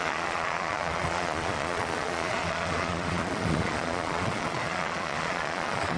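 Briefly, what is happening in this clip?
A twelve-car train of three coupled class 450 Desiro electric units passing through.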